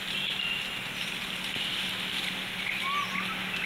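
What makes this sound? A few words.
animal calls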